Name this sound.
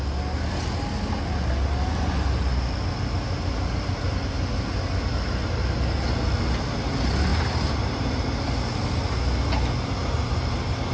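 engine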